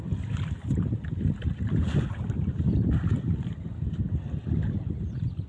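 Wind buffeting the microphone in irregular low gusts, over water sloshing and splashing as people wade through shallow water dragging a fishing net.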